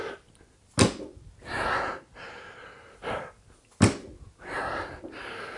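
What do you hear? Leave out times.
Barbell deadlift reps with bumper plates.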